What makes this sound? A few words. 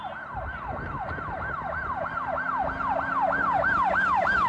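siren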